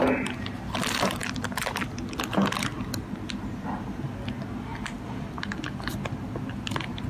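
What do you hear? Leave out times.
Clear plastic zip-lock bags of small metal sewing machine parts crinkling in irregular bursts as they are picked up and handled, with a few sharp clicks.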